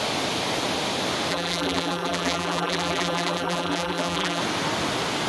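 Steady rushing roar of river water flowing through a barrage's gates, even and unbroken throughout.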